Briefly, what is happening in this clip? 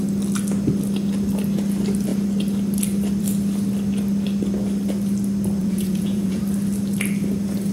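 A person eating biryani by hand: chewing, wet mouth smacks and the squish of fingers mixing rice on the plate. A steady low hum runs underneath.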